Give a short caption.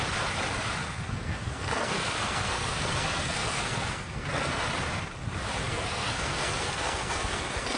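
Wind rushing over a helmet-mounted camera and skis hissing over the snow on a fast run down a steep black piste.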